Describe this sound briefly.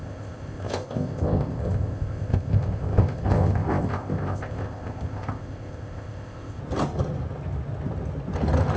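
Kobelco hydraulic excavator at work: its diesel engine runs steadily while the bucket scrapes and clanks against rock again and again.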